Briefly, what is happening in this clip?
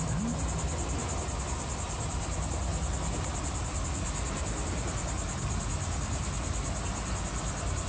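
Steady high-pitched insect chorus, a fine rapidly pulsing buzz, with a low steady rumble underneath.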